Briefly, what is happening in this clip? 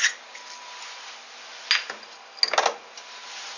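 Short clinks and taps of small kitchenware as dried herbs are shaken over a ceramic bowl of soup.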